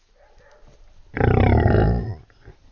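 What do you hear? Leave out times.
Lion roaring.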